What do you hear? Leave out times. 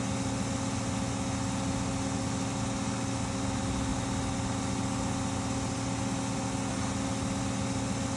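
Case 1570 tractor's diesel engine running steadily under load while pulling a five-bottom plow, an even drone with no change in speed.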